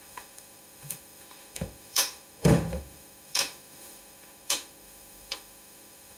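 Handling of plastic squeeze bottles of pancake batter: scattered light clicks and taps, with one louder knock and a dull thump about two and a half seconds in, as one bottle is put down and another picked up.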